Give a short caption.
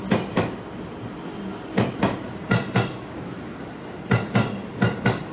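JR West 223 series 1000-subseries electric train running along the platform.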